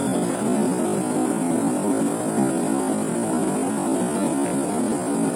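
Muddy water pouring steadily over a low man-made weir, a constant rushing with a thin steady high hiss above it.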